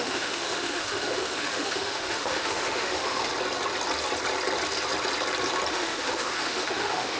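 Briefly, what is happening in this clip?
Water welling up out of a blocked floor drain and spilling across a flooded tiled floor: a steady, unbroken rush of water, the drain backing up.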